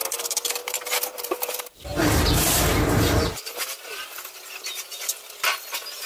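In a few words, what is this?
handling noise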